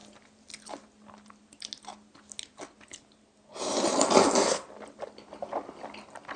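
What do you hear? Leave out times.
Close-miked eating of jjajang instant black-bean noodles: chewing with many small wet mouth clicks.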